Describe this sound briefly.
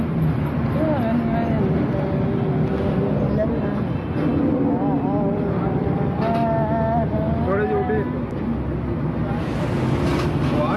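People talking over a steady low background hum.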